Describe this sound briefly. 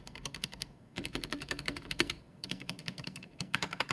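Typing on a Corsair K100 RGB gaming keyboard with OPX optical linear switches: a rapid stream of key presses, broken by a few brief pauses.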